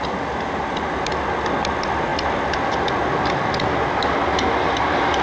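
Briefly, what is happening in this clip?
Approaching CSX diesel locomotive leading the intermodal train TV 7: a steady engine and rail rumble growing louder as it nears, with scattered sharp ticks over it.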